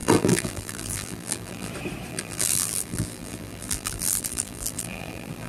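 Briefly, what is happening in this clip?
Pencil scratching on paper in short drawing strokes.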